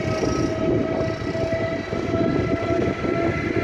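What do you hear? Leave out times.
Electric locomotive hauling passenger coaches out of the station, its traction motors whining in a slowly rising pitch as it gathers speed, over the rumble and clatter of wheels on the rails.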